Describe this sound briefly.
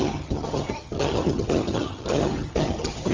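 Bare feet running and landing on foam floor mats as children jump over foam obstacle pads: a quick, uneven run of thuds and slaps, with voices in the background.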